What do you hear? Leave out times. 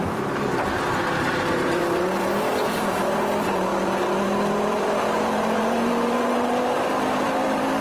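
Interior sound of a heavily tuned Volvo 850 T5-R at speed: its turbocharged inline five-cylinder engine climbs and falls in pitch again and again through gear changes and corners, over constant road and wind noise in the cabin.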